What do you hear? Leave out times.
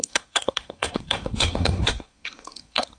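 Close-miked ASMR mouth sounds.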